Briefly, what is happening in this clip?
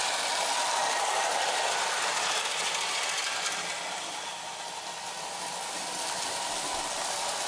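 1956 toy electric train running on its track.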